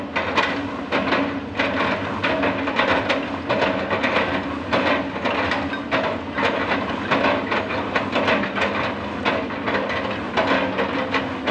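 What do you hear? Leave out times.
Hydraulic excavator engine running steadily under load while the machine chips felled oil palm trunks, with a dense, irregular run of knocks and cracks from the wood being chopped.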